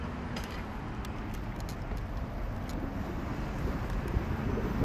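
Steady low rumble of city road traffic, growing louder near the end.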